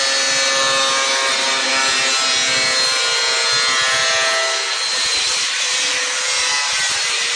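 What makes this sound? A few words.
angle grinder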